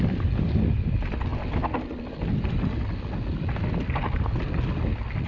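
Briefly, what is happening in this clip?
Mountain bike descending a dirt singletrack at speed: tyres rolling over dirt and loose gravel, the bike rattling and knocking over bumps, with wind rumbling on the microphone.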